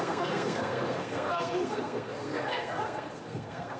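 Audience chatter: many voices talking at once in a large hall, none of them clear.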